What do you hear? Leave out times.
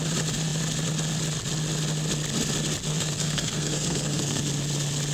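Sport motorcycle running at speed through a series of bends: a steady engine note that dips and rises a few times, over loud wind rush.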